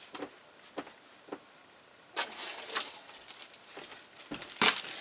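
A Tim Holtz Tiny Attacher stapler and its staple packs handled while loading staples: a few scattered clicks and short plastic rustles, the loudest a sharp click about four and a half seconds in.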